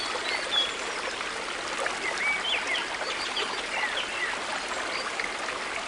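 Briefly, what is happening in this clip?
Steady flowing water, with small birds chirping over it in short repeated notes and quick twittering phrases.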